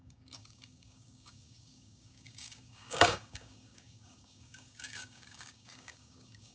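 Packaging and small craft items handled: faint rustles and light clicks, with one short, louder rip about two and a half seconds in.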